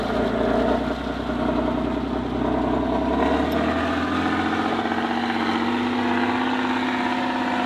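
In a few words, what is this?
truck engine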